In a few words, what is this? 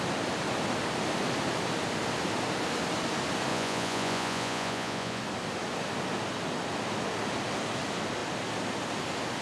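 ocean waves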